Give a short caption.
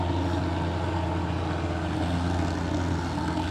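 Portable thermal fogging machine running continuously with a loud, steady, low-pitched drone while it sprays insecticide fog.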